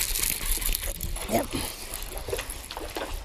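Hooked bass thrashing at the water's surface as it is fought to the boat: a run of irregular splashes and sloshing.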